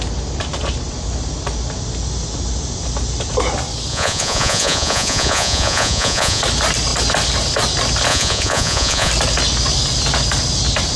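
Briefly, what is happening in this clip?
Pruning saw on an extendable pole rasping through a tree branch overhead in short, irregular strokes.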